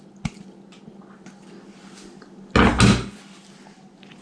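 A loud double thump, two knocks close together a little under three seconds in, with a few faint clicks before it.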